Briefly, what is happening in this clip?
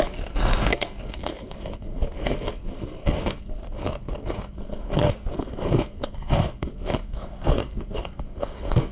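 Close-miked crunching of a slab of purple crushed ice being bitten and chewed: a steady run of sharp, crisp crunches.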